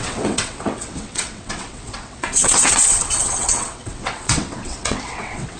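Scattered light clicks and taps of a Belgian hare's claws and feet on a hardwood floor as it hops about, with one loud scuffing rustle about two and a half seconds in.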